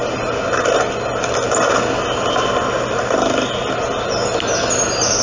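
Soundtrack of a bird video playing through a smartphone speaker: a steady rushing outdoor background with a few short sounds, a sharp click near the middle and faint high chirps near the end.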